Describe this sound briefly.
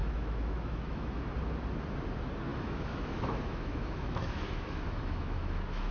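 Street traffic: a steady low rumble of passing vehicles.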